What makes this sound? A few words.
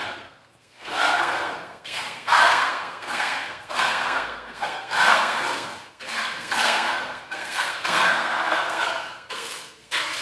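trowel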